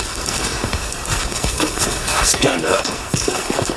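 A horse's hooves clopping and shuffling on the ground in irregular knocks, the sharpest one a little past halfway. A brief voice-like sound follows soon after.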